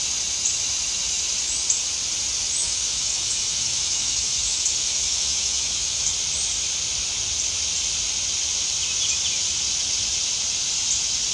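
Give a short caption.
Steady high-pitched insect chorus.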